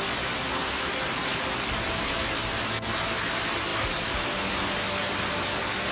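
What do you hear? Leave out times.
Mountain stream cascading over rocks: a steady, even rush of white water.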